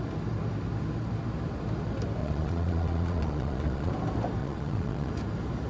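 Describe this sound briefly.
Electric sewing machine running steadily as it stitches a seam along the curved edge of a pocket bag, with a few faint clicks.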